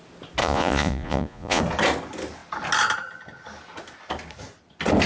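A run of sharp knocks and clatters from things being handled close by, starting about half a second in, with a short squeak about three seconds in and another loud clatter near the end.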